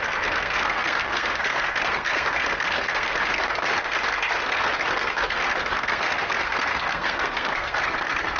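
Audience applauding: many hands clapping loudly and steadily without a break.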